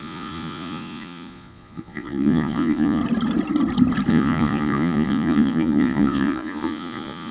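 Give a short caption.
Scuba diver breathing through a regulator underwater.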